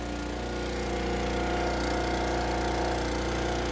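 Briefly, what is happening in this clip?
Eastonmade Axis hydraulic firewood splitter running steadily, its engine tone shifting a few times as it works.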